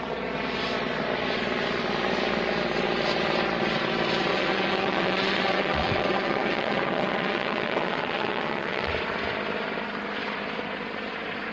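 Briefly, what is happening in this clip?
Mi-24P helicopter's turboshaft engines and rotor flying past.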